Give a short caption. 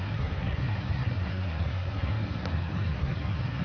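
Steady low hum of a Toyota HiAce Premio van running, heard inside its cabin.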